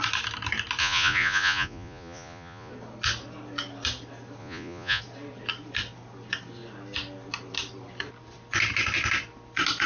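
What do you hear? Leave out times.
Royal Kludge RK68 mechanical keyboard with lubed brown switches being typed on fast.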